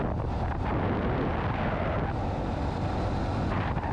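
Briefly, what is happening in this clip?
Motorcycle being ridden along an unpaved road, its engine running under steady wind buffeting on the microphone.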